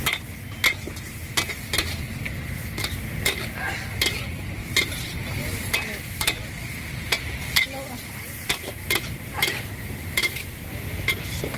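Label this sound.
wok stir-frying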